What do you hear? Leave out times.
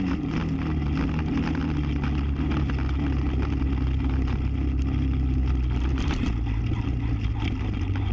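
ATV engine running as the quad is ridden along a grassy dirt trail, its note rising and falling with the throttle.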